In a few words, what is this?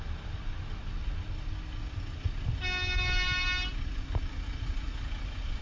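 horn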